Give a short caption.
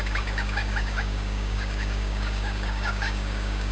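Felt-tip marker squeaking on paper in quick short shading strokes, coming in several spells with brief pauses between. A steady low hum runs underneath.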